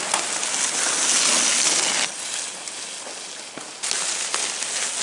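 Mountain bike tyres rolling over dry leaves and mud as riders pass close, a rustling crackle that fades after about two seconds. Two sharp cracks stand out, one just after the start and a louder one about four seconds in.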